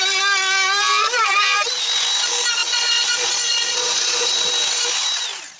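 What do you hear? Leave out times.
Electric hand router trimming the edge of a Filon fiberglass roof panel flush, running with a loud, high-pitched whine.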